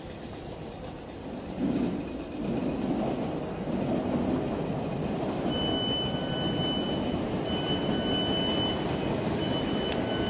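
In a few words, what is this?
train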